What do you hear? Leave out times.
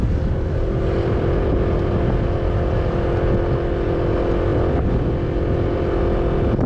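Riding scooter with wind buffeting the microphone in a constant low rumble.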